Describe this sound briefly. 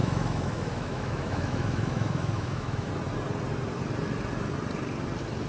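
A motor vehicle passing.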